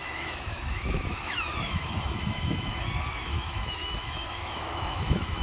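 Small electric drive motors of a radio-controlled bulldozer and dump truck whining, the pitch sliding up and down as the motors change speed while the bulldozer pushes the truck through mud. Low uneven thumps sound underneath.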